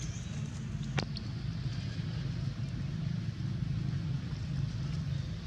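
A steady low rumble with faint scattered ticks, and a single sharp click about a second in.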